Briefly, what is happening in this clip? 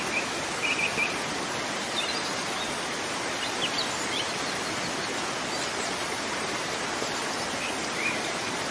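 Steady rush of a waterfall.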